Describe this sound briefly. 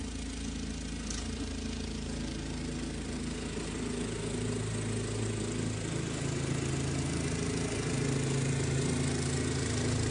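Toro SnowMaster 824 QXE snowblower's single-cylinder four-stroke engine running steadily under load while its auger throws snow, growing louder as the machine comes closer.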